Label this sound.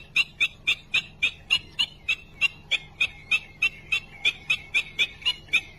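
stilt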